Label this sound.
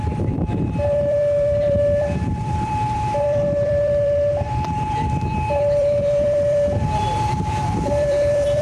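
level crossing alarm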